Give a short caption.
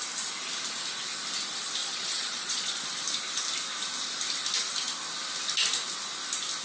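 A thin stream from a kitchen tap running steadily into a stainless-steel sink, with a few brief, sharper splashes as a cat dips its paw into the water to drink.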